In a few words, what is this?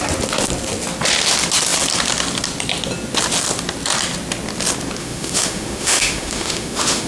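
plastic wrap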